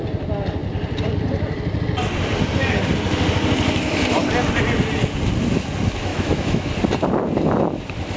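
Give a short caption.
Engine of a small motor vehicle running while it drives along, with wind rumbling on the microphone.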